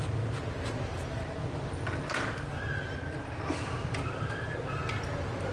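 A single sharp knock about two seconds in, over a steady low hum, with a few faint clicks and faint wavering tones after it.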